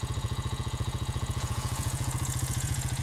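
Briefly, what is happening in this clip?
Vehicle engine idling: a steady, unchanging low hum.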